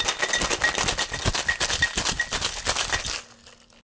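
Cubed ice rattling hard inside a cocktail shaker being shaken in a quick, even rhythm; the shaking stops near the end.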